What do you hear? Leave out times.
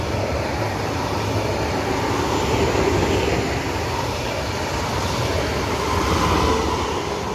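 Stadler FLIRT electric multiple unit pulling out and accelerating past: the steady rumble of wheels on rail with a faint electric motor whine.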